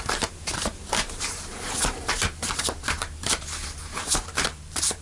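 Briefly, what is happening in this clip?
A deck of tarot cards being shuffled by hand.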